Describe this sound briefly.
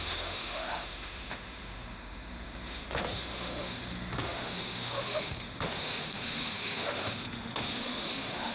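BMX bike rolling and carving over the bare concrete of an empty swimming pool: a tyre-on-concrete rushing that swells and fades, broken by a dozen or so sharp knocks and clicks from the bike.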